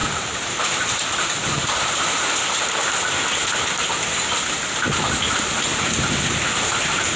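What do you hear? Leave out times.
Heavy thunderstorm rain falling steadily and hard on foliage, a fence and a patio roof, a dense hiss with spattering drops.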